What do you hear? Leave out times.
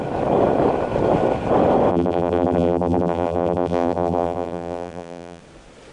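Bicycle rolling over rough dirt and grass, its tyres and frame rattling over the bumps.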